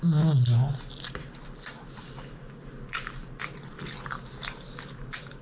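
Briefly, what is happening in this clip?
Close-miked eating: a person chewing and crunching mouthfuls of food, with many small wet mouth clicks and crackles throughout.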